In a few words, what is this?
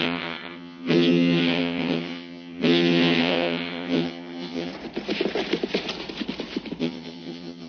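machine gun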